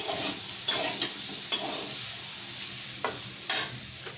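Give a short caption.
Steel spatula scraping and turning potatoes, peas, white radish and tomato in a hot kadhai, over a steady sizzle of frying.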